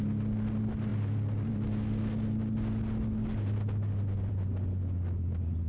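Sport motorcycle engine running steadily under way, heard from the rider's own bike, with wind rush over the microphone. The engine note drops a little about three and a half seconds in.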